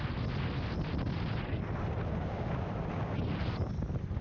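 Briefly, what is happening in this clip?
Wind buffeting a motorcycle-mounted camera's microphone at road speed, a loud, steady rush with the motorcycle's engine running underneath.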